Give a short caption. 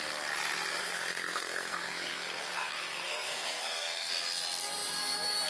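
Gaui X7 electric RC helicopter in flight.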